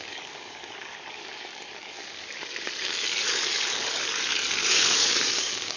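Beef searing in hot fat in a pot over a wood fire: a steady sizzle that swells about two and a half seconds in and is loudest around four and a half seconds in.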